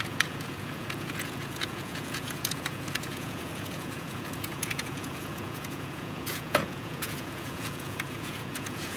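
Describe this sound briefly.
Dirt being shaken through a hand sifter and spread by gloved hands over a bedded foothold trap: soft scratchy rustling with scattered clicks and scrapes.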